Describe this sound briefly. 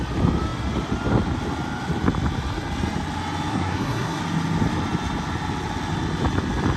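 1964 International Harvester 706 gasoline tractor's six-cylinder engine running as the tractor is driven around, its note and level rising and falling a little.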